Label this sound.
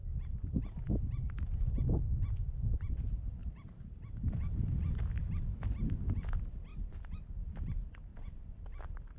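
footsteps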